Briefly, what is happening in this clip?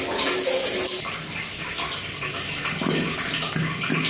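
Bathroom washing sounds.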